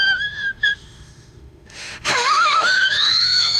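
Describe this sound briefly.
A man laughing in a high-pitched, wavering squeal, in three bursts.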